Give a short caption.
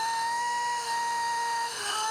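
Small two-stroke glow engine of a nitro RC buggy, heard from a camera mounted on the car, screaming at high revs.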